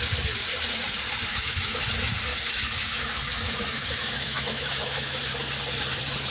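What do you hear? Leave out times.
Irrigation water running along a furrow between crop rows, a steady rushing hiss.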